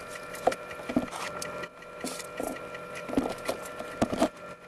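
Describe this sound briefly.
Prusa XL 3D printer running its tool offset calibration: the stepper motors whine steadily in several tones while the toolhead moves, with irregular clicks and taps from the moving mechanism.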